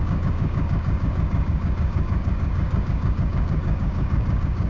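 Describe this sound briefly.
A fishing boat's engine running steadily, with a fast even beat and no change in speed throughout.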